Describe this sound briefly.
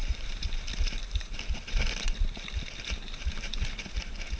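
Cannondale Trail 7 hardtail mountain bike ridden over a rough dirt and gravel trail: the bike rattles and knocks over the bumps, with tyre noise on the ground and wind buffeting the microphone throughout.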